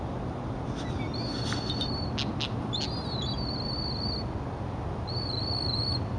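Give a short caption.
A bird calling.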